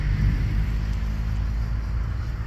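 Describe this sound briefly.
Twin-turboprop airliner on approach: a steady low drone of its propellers and engines.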